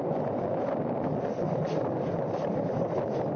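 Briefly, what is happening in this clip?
Passenger train cars rolling along the track, heard from aboard the train: a loud, steady rumble of steel wheels on the rails.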